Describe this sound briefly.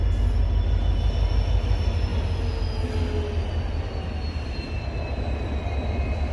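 Passenger train of the Surat–Muzaffarpur Express rolling past, a steady heavy rumble of coach wheels on the track.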